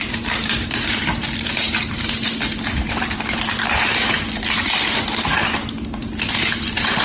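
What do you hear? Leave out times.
Irregular clinking and clattering of small hard objects, coming and going in short bursts, over a steady low hum.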